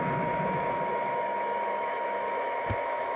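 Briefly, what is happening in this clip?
Three-phase lathe spindle motor and drive winding down as its VFD ramps the frequency toward zero: a falling whine over a steady high tone and a hiss.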